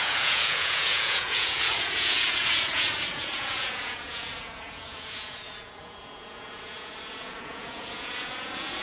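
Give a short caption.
JetCat P20SX miniature kerosene turbine in a foam MB-339 model jet, a high-pitched whine over a jet rush, swelling and fading as the model flies past.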